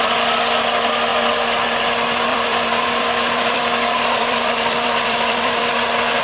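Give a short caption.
Crawler tractor's diesel engine running steadily under load as it pulls a large ditching plough through the soil, a constant hum throughout.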